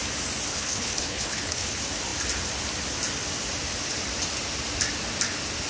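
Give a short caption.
Steady rain falling on a forest campsite, with a few sharp single drops landing close by.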